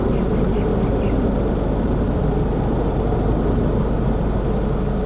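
Distant Boeing 727 jet engines, three Pratt & Whitney JT8D low-bypass turbofans, giving a steady rumble as the airliner climbs away.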